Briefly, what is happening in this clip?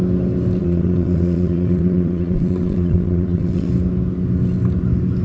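A boat's motor humming steadily: a low, even drone made of several fixed tones, with no change in speed.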